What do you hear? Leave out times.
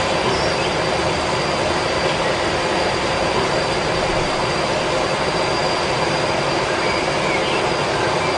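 Steady, unbroken rush of falling water from a nearby waterfall, with a thin steady high tone above it.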